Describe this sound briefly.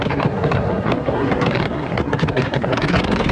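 Loud, steady rush of wind buffeting the microphone as it moves at speed.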